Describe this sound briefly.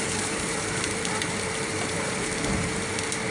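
Sliced onions dropped into hot oil with chopped ginger, garlic and green chillies, sizzling steadily in a large metal pot.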